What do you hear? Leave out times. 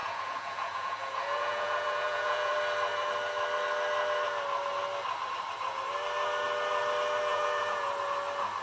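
Two long steam-whistle blasts, each a multi-note chime that sags slightly in pitch as it cuts off, from an HO-scale model steam locomotive's sound unit. A steady hiss and clatter of the running model train continues underneath.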